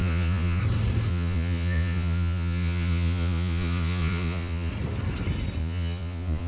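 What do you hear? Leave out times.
Freight train passing a grade crossing: a steady, deep diesel locomotive drone that slowly fades as the locomotives pull away, with the rumble of boxcars rolling by.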